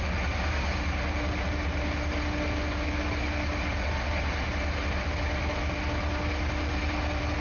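Class 68 diesel-electric locomotive 68021 'Tireless', its Caterpillar C175-16 V16 diesel running steadily: a loud, deep rumble with constant whining tones over it.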